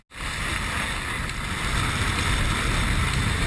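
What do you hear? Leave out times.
Wind buffeting the microphone and water rushing along the hulls of a Dazcat 1150 sailing catamaran under way at speed, a steady rumble and hiss.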